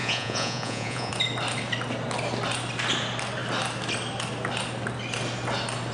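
Table tennis rally: the celluloid ball clicks sharply off the rackets and the table in quick succession, mixed with short high squeaks of the players' shoes on the court floor.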